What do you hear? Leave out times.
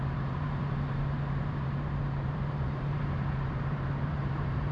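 City street ambience: a steady low hum over constant traffic-like noise.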